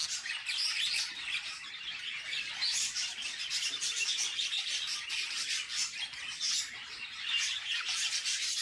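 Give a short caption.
Budgerigar chicks begging as the hen feeds them: a continuous high, rasping chatter of quick cheeps.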